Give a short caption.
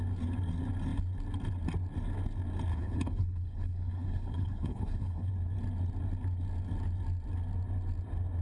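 Steady low rumble of wind and road noise on a bicycle-mounted GoPro HERO camera while the bike is ridden along a street.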